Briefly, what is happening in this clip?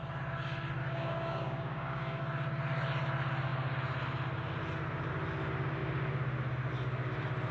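WDP4D diesel-electric locomotive's EMD two-stroke V16 engine running steadily under load as it hauls the express.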